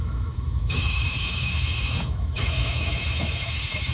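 Compressed air hissing as it is fed through a home-made boost leak tester into a 5.9 Cummins diesel's intercooler and intake tubes, pressurizing the system toward 15 psi. The hiss starts about a second in and stops briefly just after two seconds.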